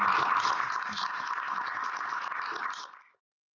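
Audience applauding, fading out about three seconds in.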